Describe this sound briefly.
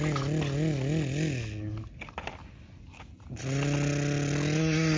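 A person making a low humming engine noise with their voice for a toy excavator.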